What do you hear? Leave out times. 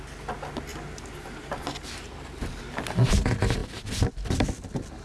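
Handling noises at a house window: scattered taps and scrapes as the blinds and window are moved.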